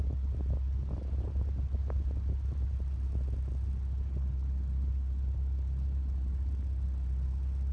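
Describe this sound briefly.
A motorboat's engine running steadily under way, a loud, even low drone.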